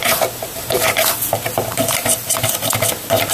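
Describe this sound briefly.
A plastic power plug scraping and clicking against a wall outlet as it is wiggled and pushed into the socket: a run of small irregular clicks and rubs.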